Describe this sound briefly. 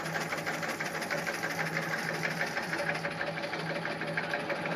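Electric tobacco-cutting machine running steadily as it chops raw tobacco leaf: a fast, even mechanical clatter from the cutting blade over a steady motor hum.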